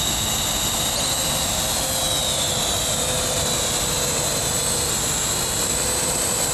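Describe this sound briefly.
Birds chirp briefly.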